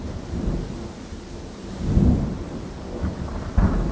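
Rain with thunder rumbling, a low roll swelling about two seconds in and another near the end.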